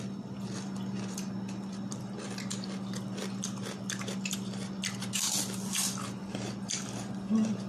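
Eating close to the microphone: chewing and biting crunchy food, with a run of louder crunches after about six seconds and one sharp crunch soon after, over a steady low hum.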